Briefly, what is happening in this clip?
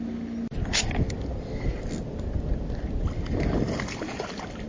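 Electric bow-mounted trolling motor humming steadily over wind rumble on the microphone.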